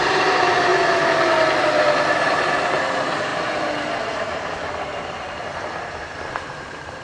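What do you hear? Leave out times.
Small SG18 gas-turbine engine spooling down: a whine of several tones that slowly falls in pitch, over a rushing hiss, the whole sound fading steadily as the turbine winds down.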